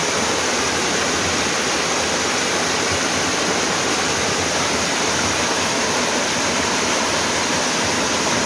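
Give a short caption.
Small mountain-stream cascade pouring over a rock ledge into a pool.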